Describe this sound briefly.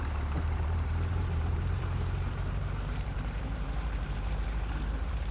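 Farm tractor engine running steadily under load as it tows a wrecked car through mud, a constant low drone.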